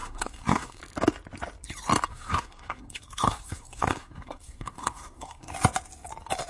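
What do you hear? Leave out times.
Crunching, chewing-like sounds.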